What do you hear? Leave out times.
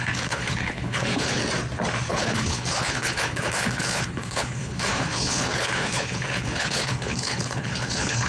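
Two-week-old American bully puppies making short, irregular breathy sounds, over a steady low hum.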